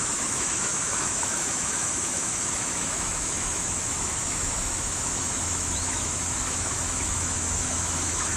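Outdoor riverside ambience: the shallow river's rippling water and wind on the microphone, under a steady high-pitched hiss.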